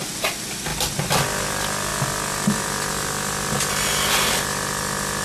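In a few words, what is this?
vacuum pump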